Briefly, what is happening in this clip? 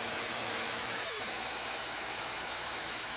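Dyson V15 Detect cordless stick vacuum running over carpet in auto mode.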